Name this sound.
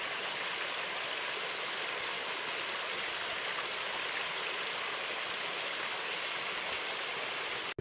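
stream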